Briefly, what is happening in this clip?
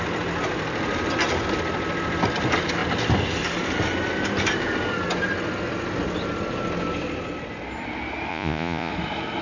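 Peterbilt garbage truck's diesel engine running under load while the Wayne Curbtender's hydraulic side-loader arm grabs, lifts and dumps a curbside cart, a whine rising and falling as the engine revs.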